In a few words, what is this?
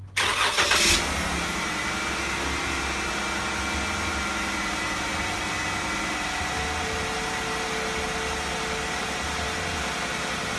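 car engine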